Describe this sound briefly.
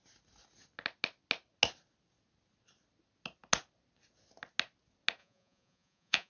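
Silicone pop-it fidget toy bubbles being pressed.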